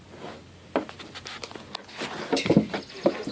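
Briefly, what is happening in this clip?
Goat hooves clicking on a plastic cooler lid.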